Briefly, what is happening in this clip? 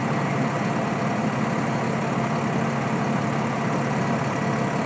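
Fire engine's engine idling steadily, with a constant high whine over the running.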